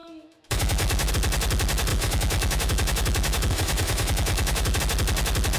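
Rapid automatic machine-gun fire, a very loud, evenly spaced stream of shots starting about half a second in and cutting off abruptly.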